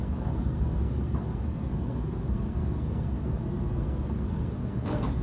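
Steady low background rumble, with a short rustle about five seconds in.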